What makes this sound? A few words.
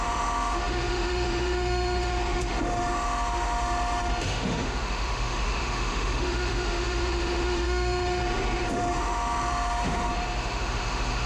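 machinery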